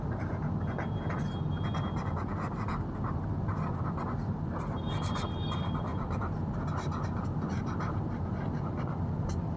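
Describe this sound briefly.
Marker pen writing on paper: faint, scratchy handwriting strokes, with a couple of brief high squeaks.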